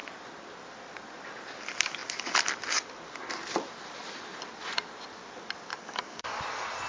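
Clear plastic bag crinkling and crackling with scattered sharp clicks as the packaged item is handled and set down on a table. About six seconds in, this gives way abruptly to a steady hiss with a faint hum.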